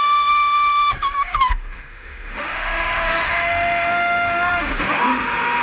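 Radio-controlled boat's motor running as a high whine, then dropping sharply in pitch and nearly cutting out about a second in as the throttle comes off. From about two and a half seconds it winds back up to a lower steady whine over the hiss of the hull through the water, dips briefly near five seconds and climbs again at the end.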